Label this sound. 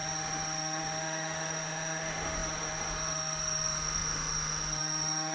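model aircraft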